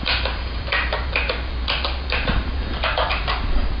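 Keys being pressed one after another, a faint string of short irregular clicks about three a second, as a division is keyed into a calculator.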